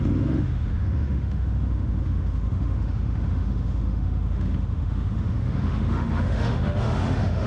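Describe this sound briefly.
ATV engine running continuously while riding, its revs rising and falling several times as the throttle is worked.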